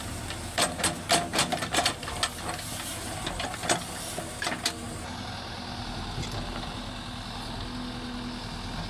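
JCB 3DX backhoe loader's diesel engine running steadily as the backhoe arm works, with a quick run of sharp knocks and clanks during the first half.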